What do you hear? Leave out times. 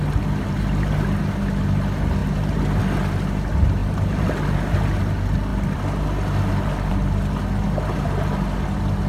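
Motorboat engine running steadily with a low hum, over the wash of water along the hull.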